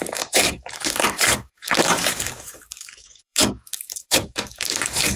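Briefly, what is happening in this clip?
Hands stretching, squeezing and kneading a large mixed slime studded with small beads: irregular sharp crackles and pops in clusters.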